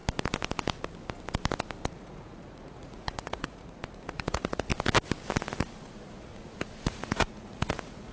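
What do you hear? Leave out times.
Steady static hiss riddled with many sharp clicks and pops in dense clusters, the signal noise of an analog FPV video link recorded at the receiver, with a faint low hum underneath.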